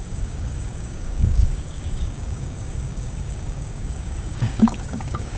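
Soft rustles and knocks of hands handling a small caught perch on the hook, with a sharper knock about four and a half seconds in, over a steady high-pitched whine and a low rumble that swells briefly about a second in.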